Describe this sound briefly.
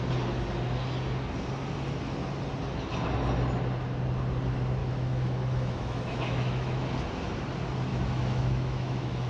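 Heavy diesel demolition machinery running: a steady low engine drone with broad rumbling noise and a few faint knocks and clatters.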